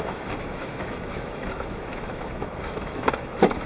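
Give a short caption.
Suzuki Jimny driving over rough off-road ground, heard from inside the cab: a steady rumble with sharp knocks and rattles as it jolts over bumps.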